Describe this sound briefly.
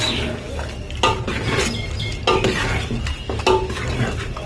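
Metal spoon stirring chicken masala in a metal pot, scraping and clinking against the sides.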